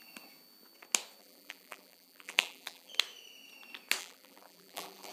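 Scattered sharp clicks and taps of a few whiteboard markers being handled and knocked together in the hands, with a soft rustle of movement near the end.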